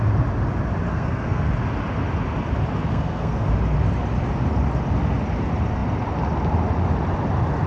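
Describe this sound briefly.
Road traffic.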